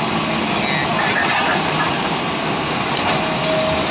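Hydraulic excavators' diesel engines running steadily, with a short clatter of knocks about one and a half seconds in.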